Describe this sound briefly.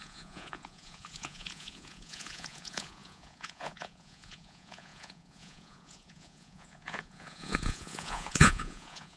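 Soft rustling and crackling of grass, moss and forest litter as a gloved hand works around a king bolete and picks it.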